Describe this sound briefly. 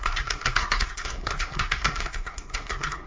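Fast typing on a Redragon Kumara K552 mechanical keyboard with Outemu blue switches: a dense, pretty loud run of key clicks.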